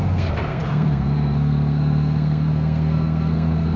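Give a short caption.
Truck engine running under power, heard inside the cab.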